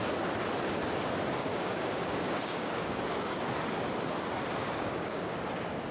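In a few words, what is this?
waterfall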